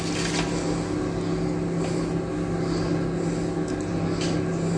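A steady low hum, like a running appliance or fan, with a few faint soft handling sounds over it.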